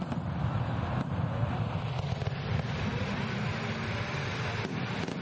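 Rows of ground fountain fireworks (gerbs) spraying sparks at the water's edge, making a loud, steady rushing hiss. A few sharp pops or crackles cut through it, two of them close together about four and a half seconds in.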